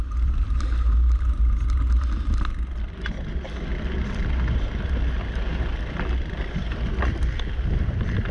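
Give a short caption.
Wind buffeting the microphone of a camera on a mountain bike riding a dirt singletrack, over the rush of the tyres and frequent small rattles and clicks from the bike over bumps.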